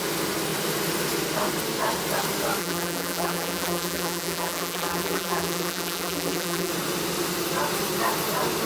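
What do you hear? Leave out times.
Honeybees buzzing in a steady, continuous hum.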